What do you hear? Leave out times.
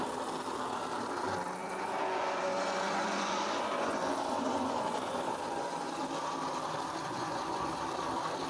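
Kanchan mixer grinder motor running steadily with its small stainless-steel dry jar, grinding freshly fried whole spices into dry masala; the unit is tilted and shaken while it runs.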